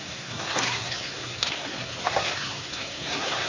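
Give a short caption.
Water trickling and splashing, with scattered short clicks and knocks over a steady low hum.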